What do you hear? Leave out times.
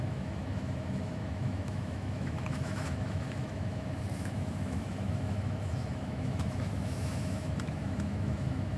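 Steady low background rumble with a faint steady hum, broken now and then by light clicks and rustles.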